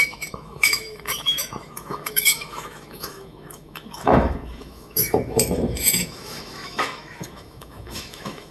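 Metal fork clinking and scraping against a small bowl in quick, irregular taps as pieces of food are picked up, with one louder knock about four seconds in.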